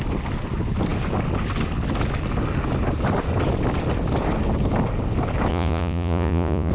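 Heavy wind buffeting on the microphone of a mountain bike ridden fast downhill on a dirt trail. Under it there is a steady rumble of tyres on dirt, with frequent small knocks and rattles from the bike over bumps.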